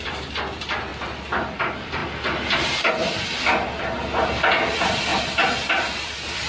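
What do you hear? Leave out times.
Welding on a ship's steel deck railing.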